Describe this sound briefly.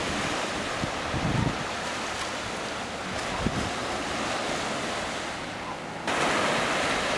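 Small waves breaking and washing up a sandy beach, with wind buffeting the microphone in a few low thumps.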